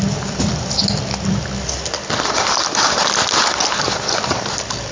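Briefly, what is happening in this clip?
A person eating McDonald's french fries quickly by hand: soft chewing and mouth sounds with scattered small clicks, and the paperboard fries carton crinkling as fries are pulled out.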